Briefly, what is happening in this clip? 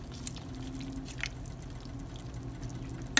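Spinach being stirred into a pot of hot soup broth with a metal spoon: soft wet sloshing of leaves and liquid.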